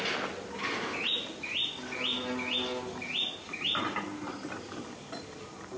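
A run of about six short high chirps, about two a second, each dropping in pitch, from a small animal. There is rustling around them.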